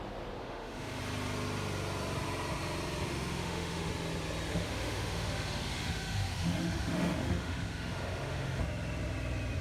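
1989 Ford Mustang GT's 5.0-litre V8 running on a chassis dyno, getting louder about half a second in and holding steady. A faint high whine falls slowly in pitch through the second half.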